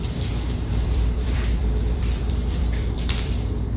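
Dog and handler moving into heel position: faint high jingles of the dog's metal chain collar and a few light clicks and steps, over a steady low room hum.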